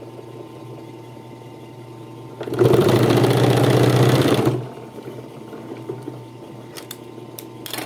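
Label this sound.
sewing machine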